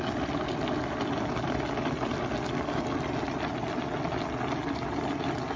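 Vegetable and mushroom stew simmering in a stainless steel pot, its broth bubbling steadily with many small crackles and pops.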